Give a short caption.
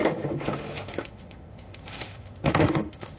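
Trading card pack wrapper being torn open and crinkled by hand, in several spells of rustling.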